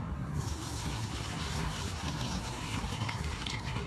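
Cloudy rice water and soaked rice poured from a glass bowl into a plastic colander, a steady splashing pour that starts about half a second in.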